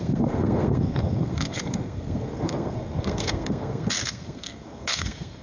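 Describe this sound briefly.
Shotgun shells being pushed one by one into the magazine tube of a Remington 1100 12-gauge semi-automatic shotgun: a series of sharp clicks.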